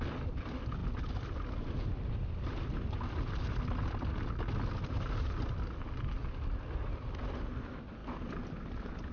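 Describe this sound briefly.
Mountain bike descending a loose stone and gravel trail: tyres rolling and crunching over rock, the bike rattling with frequent sharp knocks, under a heavy low rumble of wind buffeting the camera microphone.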